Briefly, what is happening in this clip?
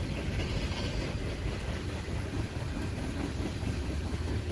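Freight train cars rolling past: a steady rumble of steel wheels on rail.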